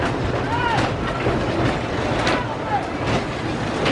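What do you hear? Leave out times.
Wooden roller coaster train rumbling and clattering along its track, with rapid clicks and knocks from the wheels on the rails. People's voices can be heard as well.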